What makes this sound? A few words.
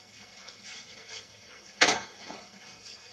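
kitchenware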